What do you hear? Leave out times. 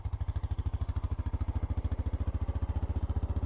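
Four-wheeler (ATV) engine idling with a fast, even putter.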